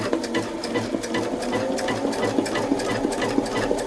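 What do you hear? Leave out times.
Domestic sewing machine stitching at a steady, quick pace.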